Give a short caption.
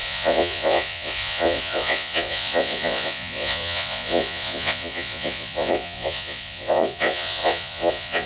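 Sliced onion and green chilli sizzling in hot oil in a metal wok, with a steady hiss, while a wooden spoon stirs them, scraping and knocking against the pan many times.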